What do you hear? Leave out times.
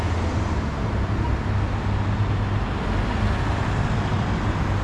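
Road traffic on a city street.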